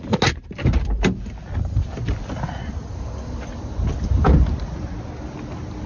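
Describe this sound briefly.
A few sharp knocks and thumps.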